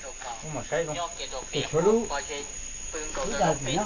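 Steady high-pitched insect drone, with people talking over it.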